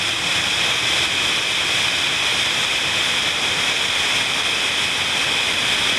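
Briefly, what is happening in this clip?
Spring water gushing out of a cave mouth as a small waterfall and splashing onto rocks, a steady rushing splash.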